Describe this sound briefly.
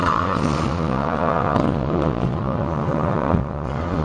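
Stunt scooter wheels rolling and knocking on the concrete ramps, a steady rumble broken by several thuds.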